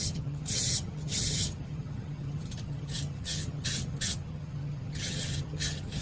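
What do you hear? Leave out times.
Art of Shaving straight razor scraping through beard stubble on the neck and cheek: short rasping strokes in quick runs, with brief pauses between the runs.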